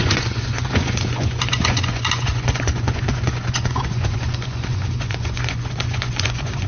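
Loose soil-like substrate poured into a clear acrylic enclosure, pattering and ticking on the plastic in many irregular little clicks.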